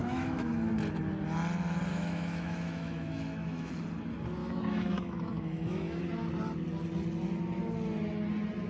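Four-cylinder sport compact race cars racing. The engines rise and fall in pitch as they rev through the laps. One car runs close by near the start, and its note drops as it passes.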